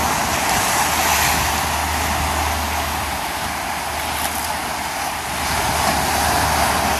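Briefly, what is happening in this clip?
Sea waves breaking and washing in over the shore in a steady surf noise that swells and eases, with wind buffeting the microphone as a low rumble.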